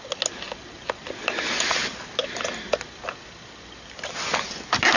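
Small scattered clicks and scrapes of a metal tool probing the battery contacts in a plush toy's battery compartment, with a louder rustle of fabric near the end.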